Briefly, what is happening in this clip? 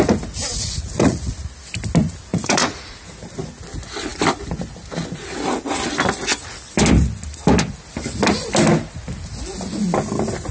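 Metal cam buckles and webbing of kayak tie-down straps being handled on a car roof rack: irregular clicks, clinks and knocks, a few of them sharp and loud.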